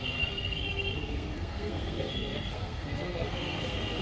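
Busy shop ambience: indistinct background voices over a steady low rumble, with a faint steady high-pitched tone.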